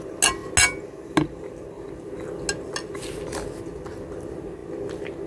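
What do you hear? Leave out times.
A metal fork clinking against a plate.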